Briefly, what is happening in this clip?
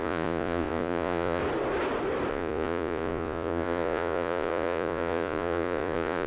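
Inside a London Underground 2009 Stock train running through a tunnel: a loud, steady rumble of wheels on rail.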